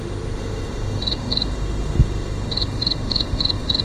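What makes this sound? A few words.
cricket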